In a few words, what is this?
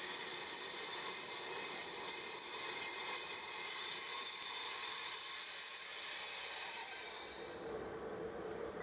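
train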